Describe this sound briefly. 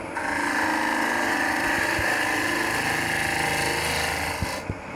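Robert Sorby ring tool cutting into a spinning green-wood end-grain bowl blank on a wood lathe.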